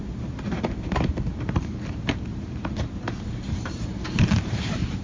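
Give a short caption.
Glossy gatefold record sleeve and paper booklet being handled: faint rustling, sliding and light taps of paper and card.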